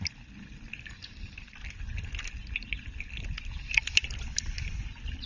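Water sloshing and splashing in a plastic bucket as a hand moves through it to catch a small carp, with many small irregular splashes over a low rumble.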